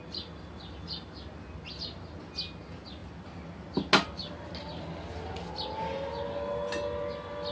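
Short high chirps about twice a second, like a bird. One sharp knock about three and a half seconds in, fitting a steel grinder jar or utensil against a ceramic bowl. From the middle on, a distant siren-like wail rises in pitch and then holds steady.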